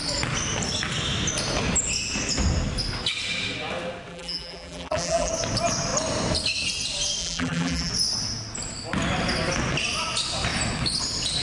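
Basketball being dribbled on a hardwood gym floor, repeated sharp bounces, with short high squeaks of sneakers and players' shouts, all echoing in the large hall.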